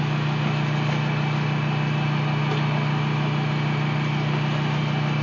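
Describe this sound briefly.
Countertop food processor motor running, a steady, even hum as it blends chocolate cookie dough.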